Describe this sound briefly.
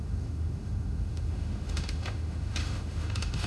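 Steady low rumble of room tone.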